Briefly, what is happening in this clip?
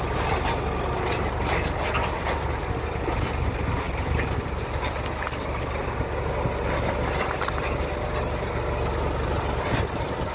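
Diesel tractor engine running steadily.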